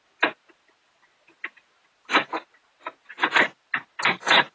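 Sharp metallic clicks and rattles of a padlock and door hasp being unlocked with a key and handled, a few scattered clicks at first, then coming quicker and louder toward the end.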